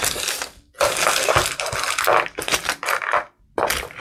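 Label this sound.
plastic bag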